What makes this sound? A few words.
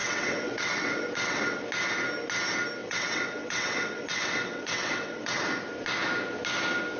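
hammer on anvil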